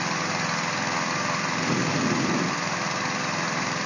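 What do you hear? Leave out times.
Gasoline-engine inflator fan running steadily at high speed, blowing cold air into a hot air balloon envelope during cold inflation.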